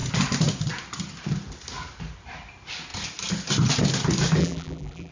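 Two small dogs play-fighting, making dog noises in two bursts of about a second and a half each; the second burst is louder.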